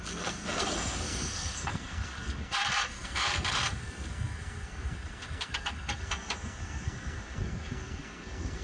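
Backhoe loader working its dipper arm in a flooded pit: the engine runs with a steady low rumble under wind on the microphone. A loud, harsh burst lasting about a second comes about two and a half seconds in, followed by a few faint ticks around six seconds in.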